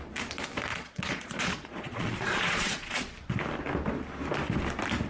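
Scissors slitting the packing tape along the seam of a cardboard box: sharp clicks and scrapes of the blade on tape and cardboard, with a longer crackling rasp about halfway through.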